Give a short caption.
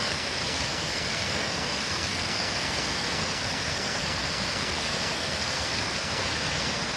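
Water pouring over a low dam spillway waterfall into churning white water: a loud, steady rushing roar.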